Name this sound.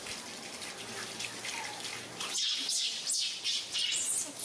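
monkey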